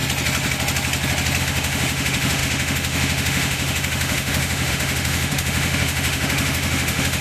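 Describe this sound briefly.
Band sawmill running as its vertical band blade cuts lengthwise through a crooked log: a steady, unchanging low drone under an even hiss from the cut.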